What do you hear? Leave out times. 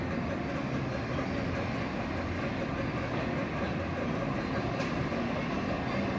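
Small amusement-park ride train crossing a steel truss bridge: a steady rumble of the train running on its track.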